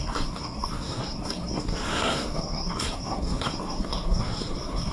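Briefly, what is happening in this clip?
Eating by hand: chewing and mouth smacks, with fingers squishing and mixing rice and curry on metal plates, heard as irregular soft clicks and crackles.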